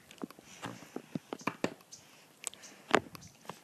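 Scattered light clicks and rustling while swinging on a chain swing with a phone held in hand, with one sharper click about three seconds in.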